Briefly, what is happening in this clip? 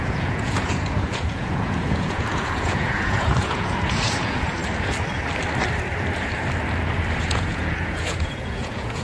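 Footsteps crossing dry, bare ground.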